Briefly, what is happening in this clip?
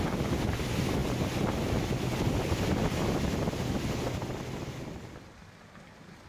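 A motorboat under way.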